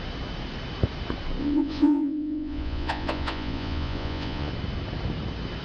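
A person's voice making one short held vocal sound about one and a half seconds in, over a steady hiss, with a few sharp clicks around it.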